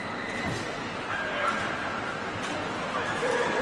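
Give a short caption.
Busy dog show hall: people talking all around, with dogs barking and whining in the background.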